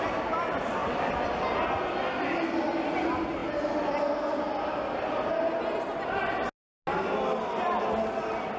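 Crowd of spectators and coaches shouting and talking over one another in a large hall, many voices overlapping at once. The sound cuts out completely for a moment about six and a half seconds in.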